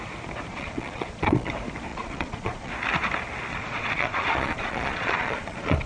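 Cardboard KFC takeout box being opened and handled: faint rustling and crinkling of the flaps, with two sharp taps, one a second in and a louder one about five and a half seconds in.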